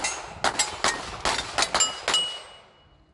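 A string of about ten handgun shots in quick succession, with steel targets ringing after several of the hits. The firing stops about two and a half seconds in.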